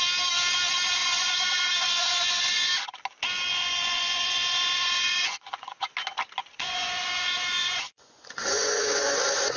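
Ryobi cordless jigsaw running with a steady whine as it cuts laminated chipboard. It stops briefly about 2.5 s in, runs again, then comes on and off in a few short pulls of the trigger before running once more. Near the end a cordless drill starts up, with a lower-pitched whine.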